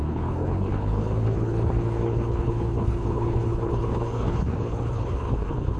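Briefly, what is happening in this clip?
Yamaha Smax 155 scooter's single-cylinder engine pulling away under throttle.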